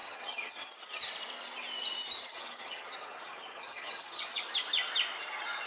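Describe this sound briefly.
Birdsong.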